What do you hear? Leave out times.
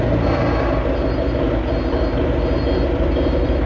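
Forklift engine running steadily.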